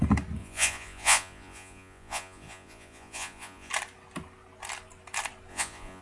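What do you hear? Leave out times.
Rubik's Cube layers being turned quickly by hand during a timed solve: plastic clicking and clacking in rapid flurries with short pauses.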